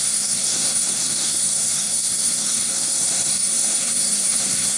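Turbine helicopter running on the ground after landing, a loud steady noise of engine and rotor with a thin high whine over it.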